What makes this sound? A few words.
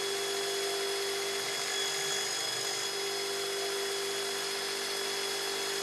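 belt grinder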